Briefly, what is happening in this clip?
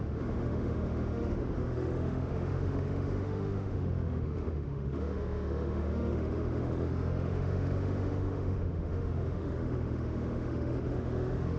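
Briggs & Stratton Animal single-cylinder four-stroke engine of a quarter midget racing car running hard, heard on board at close range.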